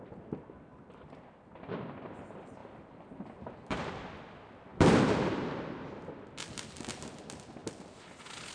outdoors, new years eve at midnight: church bells, fireworks, people